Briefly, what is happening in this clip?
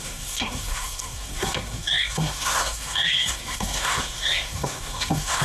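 Wooden spoon scraping and squeaking against the bottom of a stainless steel pot while stirring a thick, sizzling butter-and-flour roux.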